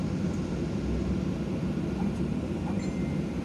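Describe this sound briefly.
Steady low rumble inside an airliner cabin as the plane taxis after landing, its engines running at taxi power.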